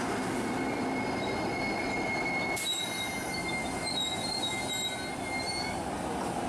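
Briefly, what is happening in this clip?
New Jersey Transit passenger coaches rolling past close by with a steady rumble of wheels on rail. The wheels squeal in several high, steady whines that come and go.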